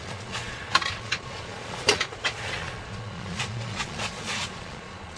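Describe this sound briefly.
Scattered light clicks and knocks of gear being handled at irregular moments.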